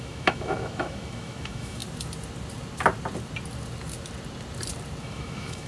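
Soft handling of paper and craft supplies on a table: a sharp click about half a second in and another knock about three seconds in, with light rustling, over a low steady room hum.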